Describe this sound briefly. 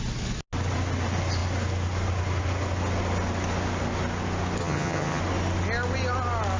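Commuter-train diesel locomotive idling at a station platform, a loud steady low hum.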